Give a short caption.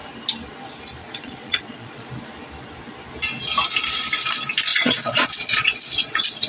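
Raw shrimp frying in hot oil in a wok.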